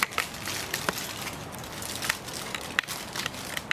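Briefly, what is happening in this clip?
Aluminium foil crumpled and crimped by hand around a food parcel, crinkling and crackling with many sharp clicks.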